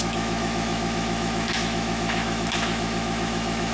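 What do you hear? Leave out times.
Airbrush compressor running with a steady pulsing hum.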